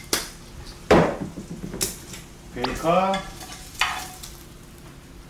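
Cream sauce with cabbage sizzling in a frying pan on a gas burner, with pans and utensils knocking and scraping; the sharpest knock comes about half a second in.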